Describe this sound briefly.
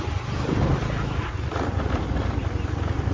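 A motor vehicle's engine running, with heavy low rumble on the microphone.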